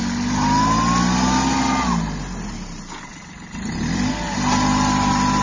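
Kubota A211N compact tractor's three-cylinder diesel engine revving hard under heavy load as it pulls a trailer of about 8 tons of sugarcane. The revs climb and hold, fall off about two seconds in, then climb and hold again, with a high whine following the engine pitch.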